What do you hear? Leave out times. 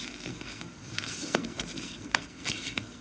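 Cardboard hang tag and jersey fabric being handled close to the microphone: soft rustling with scattered light clicks and taps.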